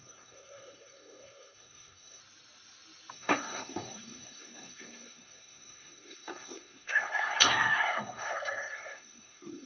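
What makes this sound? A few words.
stir-frying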